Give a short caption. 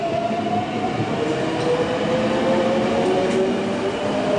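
Hankyu 8300-series train's Toyo Denki GTO-VVVF inverter as the train accelerates away.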